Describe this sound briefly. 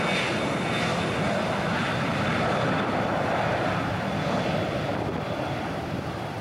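A business jet's twin rear-mounted turbofans spooling up to takeoff power.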